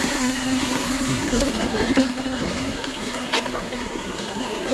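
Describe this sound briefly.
Mountain bike rolling along a dirt trail: tyre and wind noise with a steady hum that swells and fades, and a few sharp knocks and rattles from the bike.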